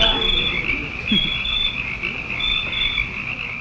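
Night swamp ambience: crickets chirping in a steady high chorus, with frogs croaking, one low falling croak coming about one and a half seconds in.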